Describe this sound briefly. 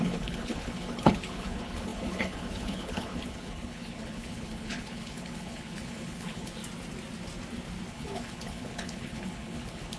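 Firewood crackling and popping.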